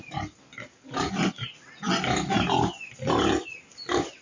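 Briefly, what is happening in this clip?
Domestic pigs grunting over and over in short, irregular grunts.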